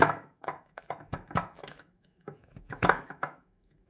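A yellow plastic lid being fitted onto a glass jar of black olives in olive oil, and the jar handled and shaken to coat the olives. The result is a run of irregular plastic-on-glass knocks and clicks, two or three a second, that stops about three and a half seconds in.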